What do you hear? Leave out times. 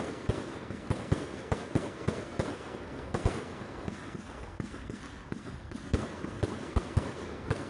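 Easy Money 191-shot firework cake firing in a fast, continuous run of launches and bursting shells.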